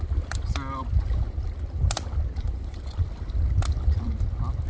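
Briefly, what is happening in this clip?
Wind rumbling on the microphone, with scattered sharp pops and crackles from a small fire of split kindling burning under a grill.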